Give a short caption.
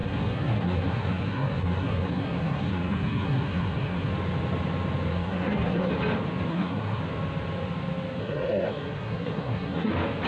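Komatsu PC200 hydraulic excavator's diesel engine running steadily under load.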